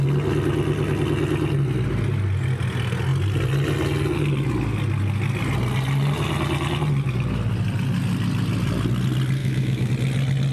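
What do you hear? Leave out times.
Chrysler 300C's swapped-in 6.1L SRT8 Hemi V8 running through a 3-inch to 2.5-inch exhaust with 5-inch tips, idling and revved several times.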